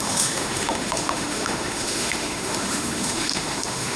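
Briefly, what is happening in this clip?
Tiered stone fountain trickling and dripping steadily.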